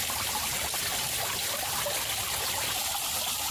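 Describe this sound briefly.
A machete splitting and stripping green bamboo into thin strips: scattered sharp cracks and knocks over a steady rushing background hiss.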